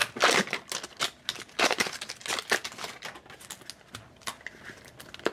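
Toy packaging handled by hand: irregular crinkling and rustling with sharp plastic clicks and snaps, as a blind-pack is unwrapped and its plastic pet-carrier case is opened.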